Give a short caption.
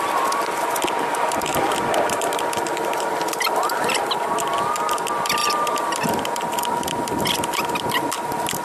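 Clicks and light rattles of plastic scooter body panels and screws being handled and fitted.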